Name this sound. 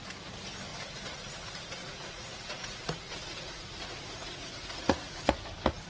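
hammer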